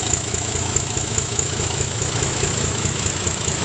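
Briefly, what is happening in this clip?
Freight train rolling steadily past on the rails.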